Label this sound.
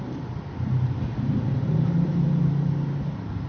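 horn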